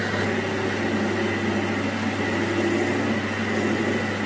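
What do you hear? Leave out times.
Capstan lathe running with its spindle turning during a turning cut on the rivet blank: a steady machine hum with a faint high tone above it.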